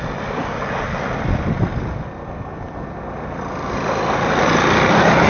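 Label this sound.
ATV engine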